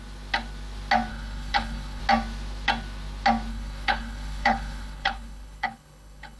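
Clock ticking steadily, a little under two ticks a second, over a faint low hum; the ticking stops shortly before the end.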